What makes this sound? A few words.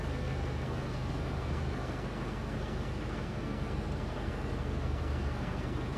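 generator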